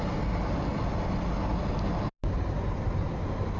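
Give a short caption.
Steady road noise inside a moving car: the engine and tyres running on asphalt.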